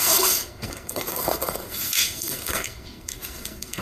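Paper and card packaging being opened by hand: a rushing tear in the first second, then scattered crinkles and sharp clicks.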